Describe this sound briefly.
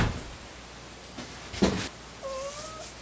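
Scattered indoor knocks and clunks.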